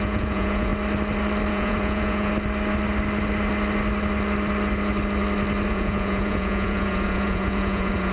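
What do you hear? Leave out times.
Sport motorcycle engine running steadily at road speed over a rush of wind and road noise. Its pitch creeps up slowly.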